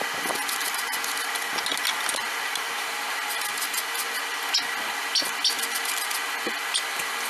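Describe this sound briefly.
Steady hum and hiss with several held tones, one high and a few low, and light clicks and taps scattered over it.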